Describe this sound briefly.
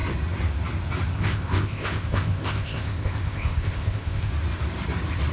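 A freight train of hopper cars rolling past: a steady low rumble with the wheels clicking and clacking over the rails.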